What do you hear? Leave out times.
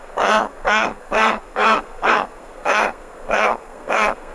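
Giant petrel chick begging for food close up.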